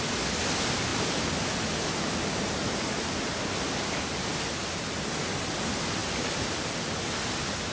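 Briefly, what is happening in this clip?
Typhoon wind and driving heavy rain: a steady, loud rushing noise.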